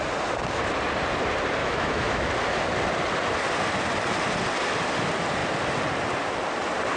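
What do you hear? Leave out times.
Ocean surf washing steadily on a sandy beach, an even rushing hiss.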